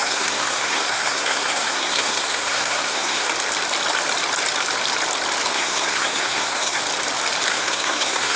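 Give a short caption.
A small stream spilling into a pool, a steady unbroken trickle and splash of running water.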